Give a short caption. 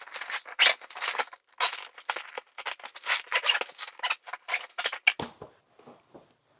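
Zipper of an overstuffed hard-sided suitcase being dragged shut in several rasping runs with short stops, strained because the case is packed too full.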